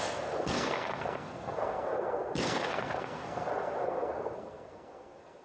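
Two hunting rifle shots about two seconds apart, each a sharp crack followed by a rolling echo that dies away over a few seconds.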